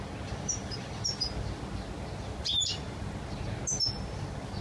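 European goldfinch giving a few short, high chirps: quick notes about a second in, then two louder ones near three and four seconds in, over a steady low rumble.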